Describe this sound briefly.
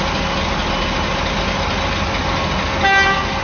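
Steady low rumble of an engine idling.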